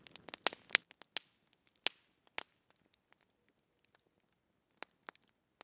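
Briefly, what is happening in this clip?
Long wood campfire burning, crackling with sharp separate pops throughout.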